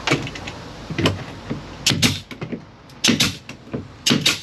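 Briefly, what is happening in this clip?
Pneumatic nail gun firing nails through shiplap boards into the wooden wall framing: a dozen or so sharp shots at irregular intervals, several in quick pairs.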